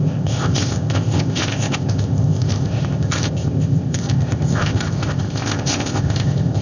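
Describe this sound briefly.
Many small, irregular clicks, taps and crinkles of plastic photocard sleeves and binder pages being handled, over a steady low hum.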